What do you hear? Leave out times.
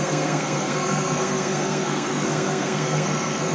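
Mori Seiki SL-65 CNC lathe running under power: a steady machine hum with several steady tones.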